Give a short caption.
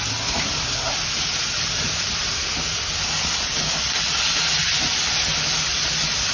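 Burger patties sizzling on a hot steel griddle plate: a steady frying hiss, with a few light clicks and taps.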